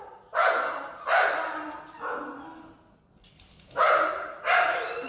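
Small dogs in a shelter kennel barking: about six short, sharp barks with a pause in the middle. Near the end one lets out a drawn-out cry that falls in pitch.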